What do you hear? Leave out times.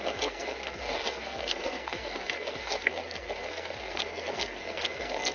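Road bicycle climbing a steep hill.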